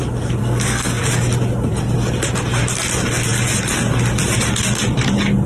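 Thin Bible pages being leafed through by hand: soft, scattered paper rustles over a steady low hum.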